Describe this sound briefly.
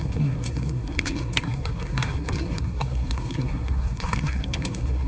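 Hands groping and sloshing in shallow muddy water, with many short splashes and squelches, as catfish are caught by hand in the mud. A steady low drone runs underneath.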